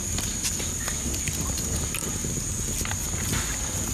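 Open wood fire burning under a clay cooking pot: a faint low rumble with scattered small crackles and clicks, one sharper crackle about two seconds in.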